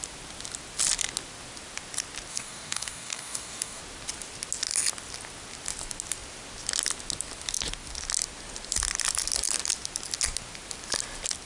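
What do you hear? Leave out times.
Foil Pokémon booster-pack wrapper and trading cards being handled.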